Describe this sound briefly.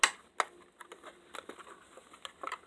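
Clear plastic packaging crinkling and rustling as hands unwrap it, with two long spells of dense crinkling.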